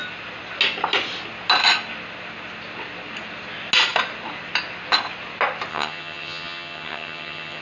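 A spoon clinking against a ceramic bowl and a stainless steel pan: a dozen or so sharp clinks in two clusters, the loudest about halfway through, over a steady background hiss.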